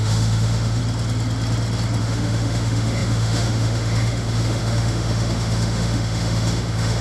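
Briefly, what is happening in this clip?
Crawler bulldozer's diesel engine running steadily.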